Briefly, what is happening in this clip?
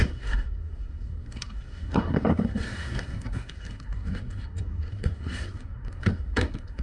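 Cardboard shipping box being opened by hand: packing tape cut and torn away, with scraping, a few longer rips and many sharp knocks and taps of the cardboard.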